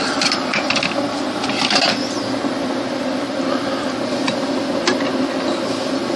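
Keurig coffee maker heating water in its internal tank just after power-up: a steady low hum, with a few light clicks.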